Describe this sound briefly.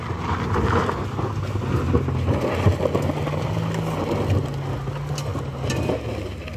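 Compact MPV engine pulling up a loose dirt-and-gravel slope as it passes close by, tyres crunching over stones and throwing up grit. The sound is loudest as the car draws level and eases as it pulls away.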